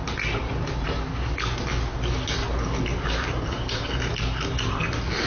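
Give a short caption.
Eating sounds: metal chopsticks clicking against a stainless-steel bowl and chewing of crisp fried battered food, many short sharp clicks at an uneven pace over a steady low hum.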